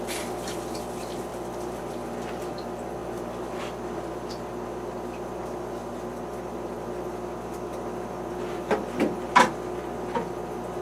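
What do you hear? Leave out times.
Aquarium equipment running with a steady hum and a faint water trickle.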